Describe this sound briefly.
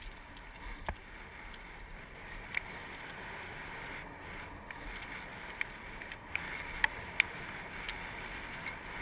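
Mountain bike descending a dirt and gravel trail: tyres rumbling over the ground, the bike rattling and knocking over bumps, with wind rushing on the microphone.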